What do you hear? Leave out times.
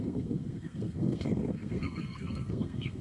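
A wooden paddle churning and splashing in shallow pond water as a small boat is rowed.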